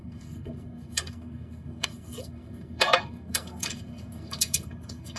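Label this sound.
hand tool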